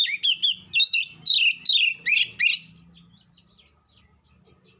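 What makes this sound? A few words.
magpie-robin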